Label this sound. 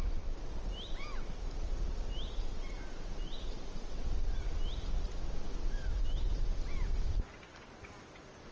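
wind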